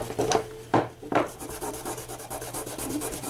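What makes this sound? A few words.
rag rubbing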